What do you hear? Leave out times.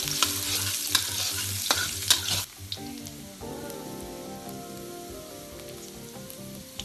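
Minced garlic sizzling in hot oil in an aluminium wok, stirred with a metal spatula that clicks and scrapes against the pan.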